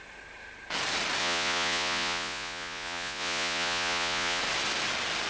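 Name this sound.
static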